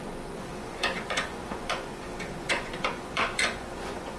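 Phillips screwdriver working at a small screw in a computer's sheet-metal drive cage: a handful of short, sharp clicks at uneven intervals.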